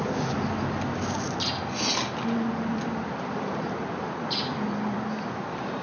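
A few faint swishes of needle and thread being pulled through a beaded patch during hand beadwork sewing, over quiet room tone.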